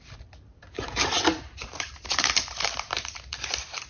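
Foil wrapper of a trading-card pack crinkling and tearing as it is opened by hand, a run of crackly rustles starting about a second in.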